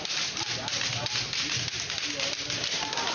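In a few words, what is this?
shinai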